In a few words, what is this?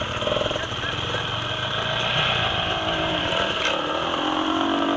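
motorcycle engine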